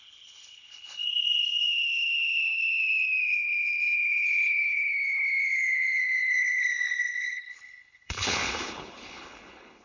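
Ground firework giving a loud whistle that falls slowly and steadily in pitch, swelling about a second in. It stops just before a single sharp bang about eight seconds in, which dies away over the next second.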